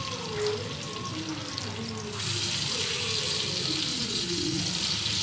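Hot oil sizzling in a kadhai as pieces of karmi leaf rikwach (leaf rolls coated in gram-flour paste) fry in it. The sizzle grows louder about two and a half seconds in.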